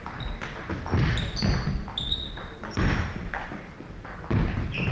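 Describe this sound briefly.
Table tennis players moving between points on a wooden sports hall floor: scattered taps and thuds, three louder thumps, and short high squeaks of sports shoes, echoing in the hall.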